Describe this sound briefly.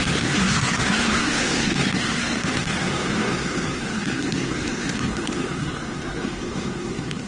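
TOMIX N-gauge model train (733 series EMU) running on curved track.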